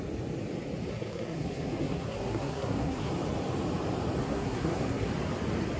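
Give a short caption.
Ocean surf breaking and washing up a sandy beach: a steady rushing wash that swells and ebbs with each set of waves.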